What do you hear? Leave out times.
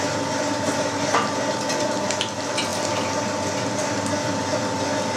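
Electric meat grinder running steadily with a constant motor hum, grinding pork chunks through the coarse 6 mm plate as they are pushed down the feed throat. Light clicks and knocks now and then.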